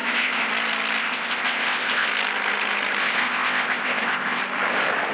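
Spitfire fighter's engine droning as it flies past, its pitch slowly falling and fading near the end, over the steady rushing noise of a moving steam train.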